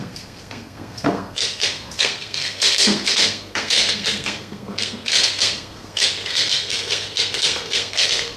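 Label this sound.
puzzle cube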